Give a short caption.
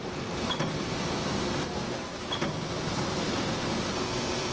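Plastic-film packaging machine running steadily.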